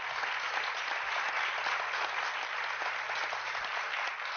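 Audience applauding steadily, many people clapping at once in an auditorium at the end of a lecture.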